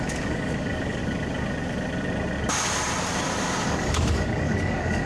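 Engine and road noise of a LAZ city bus heard from inside the cabin while it drives along a wet road: a steady rumble and tyre noise with a thin steady whine. Two quick knocks come about three and a half seconds in.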